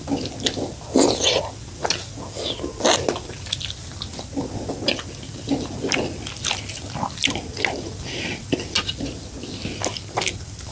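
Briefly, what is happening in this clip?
Close-miked chewing of a mouthful of fish curry and steamed rice, eaten by hand: many quick, irregular wet clicks and smacks of the mouth.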